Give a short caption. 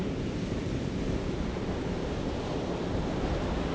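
Ocean surf breaking and washing up a sandy beach: a continuous low rumble of waves.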